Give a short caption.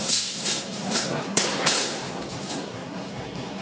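Sheet-metal supermarket shelving parts knocking and clanking as shelves and perforated brackets are handled and fitted.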